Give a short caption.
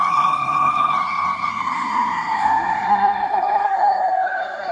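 Fire engine siren on a 2001 Seagrave Marauder pumper responding to a call.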